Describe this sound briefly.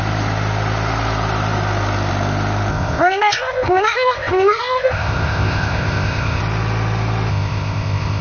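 New Holland 3600 tractor's diesel engine running steadily as it hauls two trailers loaded with sugar cane.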